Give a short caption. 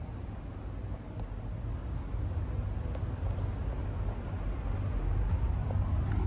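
Steady low rumble of a VIA Rail passenger train running, heard from on board.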